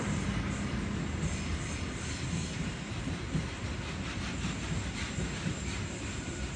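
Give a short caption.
CC206 diesel-electric locomotive passing close by at the head of a container freight train.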